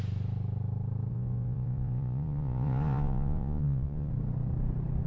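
Motorcycle engine running under way, its pitch rising for a second or so and then dropping back about three and a half seconds in, as in acceleration and a gear change. A brief loud rush of wind noise sounds just after the start.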